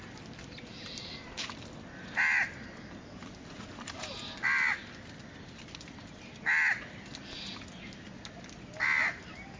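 House crows cawing: four loud single caws, each about two seconds after the last, with a couple of fainter caws between, over a steady background hiss.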